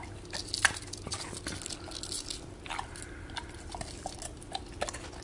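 German Shepherd nibbling small bites off a cracker held in a hand: faint, irregular crisp crunching clicks.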